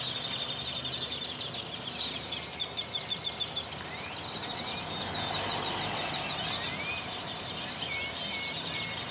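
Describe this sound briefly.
A large flock of blackbirds settling into a roost tree, hundreds of birds calling at once in a dense, continuous chatter of overlapping chirps and squeaky whistles.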